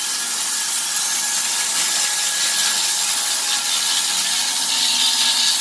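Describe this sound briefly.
Electric Wood-Mizer LT15 band sawmill's blade cutting lengthwise through a log: a steady hiss with a faint whine.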